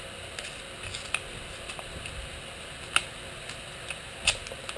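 A few faint, scattered clicks and handling noises as blue painter's tape is laid down and pressed on by hand.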